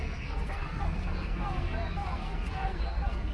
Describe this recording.
Walking into the park entrance, Binaural recording, Zoom H6+ Soundman OKM II